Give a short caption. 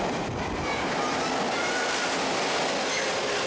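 Tokyo Metro 7000 series subway train pulling into the station, growing louder as it approaches.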